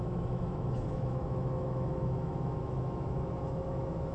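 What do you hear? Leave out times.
2007 MAN Lion's City NL 283 city bus under way: a steady diesel engine drone with the whine of its ZF automatic gearbox, several thin tones drifting gently up and down with road speed.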